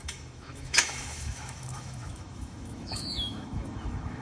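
Metal latch of a chain-link kennel gate clanking shut once, about a second in. About three seconds in a dog gives a brief high whimper that falls in pitch.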